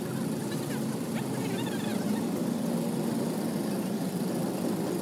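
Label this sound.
engine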